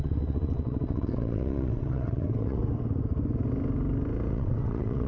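Suzuki DR-Z400 dual sport motorcycle's single-cylinder four-stroke engine running at low speed under the rider, with an even pulsing beat while the bike is ridden slowly on a dirt track.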